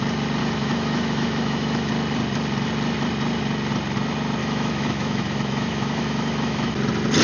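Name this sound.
motorcycle engine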